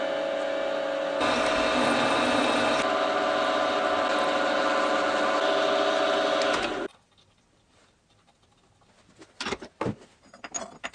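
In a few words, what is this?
drill press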